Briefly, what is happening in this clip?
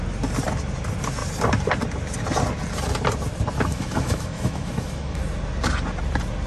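Steady low rumble inside a car cabin, with the rustling, crinkling and clicks of a paper gift box and plastic packaging being opened and handled.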